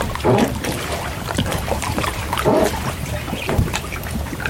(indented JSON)
{
  "title": "Portugal - Coleja, Portugal",
  "date": "2014-02-20 11:00:00",
  "description": "Coleja, Portugal. Mapa Sonoro do Rio Douro. Douro River Sound Map.",
  "latitude": "41.14",
  "longitude": "-7.24",
  "altitude": "116",
  "timezone": "Europe/Lisbon"
}